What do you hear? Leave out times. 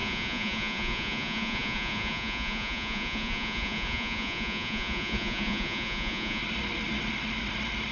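Steady rush of air over a glider's canopy in flight, heard from inside the cockpit.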